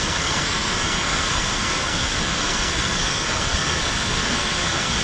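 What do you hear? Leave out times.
Roar of a large waterfall crashing onto the rocks and pool at its base, a dense, steady rush of water.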